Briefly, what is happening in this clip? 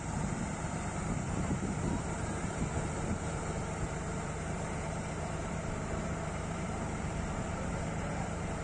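Tractor-driven grain loader running steadily, a constant engine and machinery drone with a steady hiss, as it lifts grain up its pipe and pours it into a tipper truck.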